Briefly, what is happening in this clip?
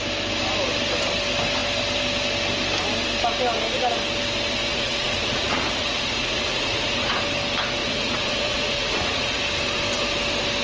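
Table saw with sliding table running steadily, its circular blade spinning with a constant whine over an even drone, while small wood pieces are cut.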